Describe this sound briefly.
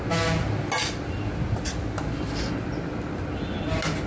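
Metal spoon scraping and clinking against a metal kadai as cooked rice is tipped in and stirred through.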